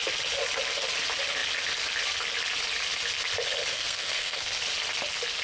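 Fish frying in hot mustard oil in a kadai: a steady sizzle, with a few short clicks of a metal spatula against the pan, the sharpest a little past halfway, as the fried fish are lifted out.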